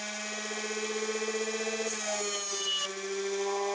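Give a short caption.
Home-built air-core motor generator running with a steady electrical buzzing hum, its overtones wavering slightly in pitch.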